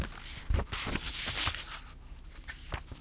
This is a mix of 3 different people turning book pages, like say in a library.
multiple, page, pages, turning